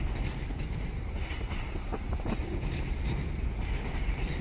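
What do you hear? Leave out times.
Rake of BCACBM covered car-carrier wagons rolling past: a steady rumble of steel wheels on the rails with repeated clatter as the bogies cross rail joints.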